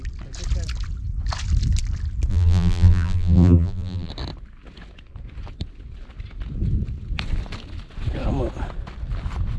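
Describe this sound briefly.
Water sloshing and splashing at a lake shoreline.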